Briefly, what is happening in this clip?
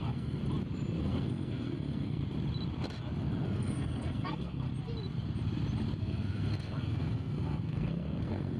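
Small trials motorcycle running.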